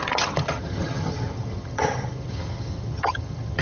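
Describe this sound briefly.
Light handling sounds of a chef's knife in its sheath: scattered soft clicks and knocks as it is set on a wooden end-grain cutting board and the blade is drawn out of the sheath.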